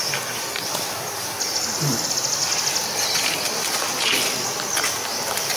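Insects trilling high and fast, in spells that start and stop, with scattered soft clicks and a short falling chirp near the start.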